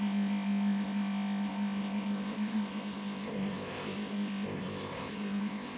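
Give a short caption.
An engine revved up and held at high revs.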